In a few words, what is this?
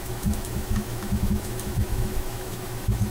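computer keyboard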